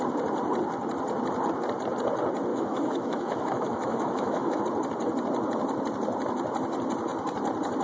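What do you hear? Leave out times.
Miniature ridable steam locomotive running steadily along its track, a continuous, fast mechanical chatter of exhaust and running gear.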